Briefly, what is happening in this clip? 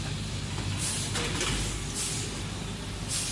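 Coffee-bean packaging line running.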